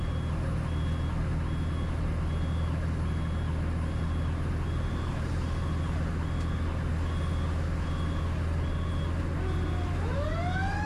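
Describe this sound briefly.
Fire truck's engine droning steadily as it drives.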